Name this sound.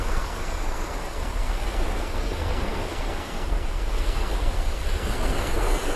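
ocean waves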